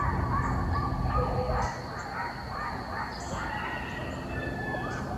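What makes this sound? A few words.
coyote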